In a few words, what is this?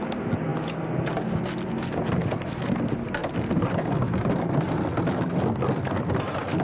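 packaging waste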